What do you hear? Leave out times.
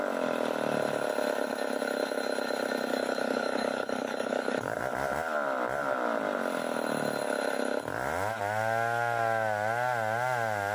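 Old chainsaw running at full throttle, ripping a damar log lengthwise, its engine pitch wavering up and down as it works under load in the cut.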